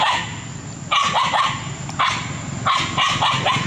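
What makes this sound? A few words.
dog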